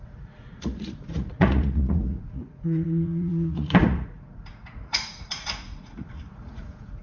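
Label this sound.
cordless drill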